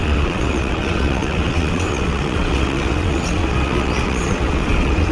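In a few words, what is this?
traffic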